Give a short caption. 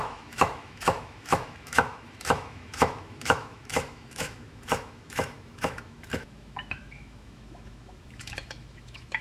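Gloved hand squishing chicken thighs in marinade, a wet rubbing sound.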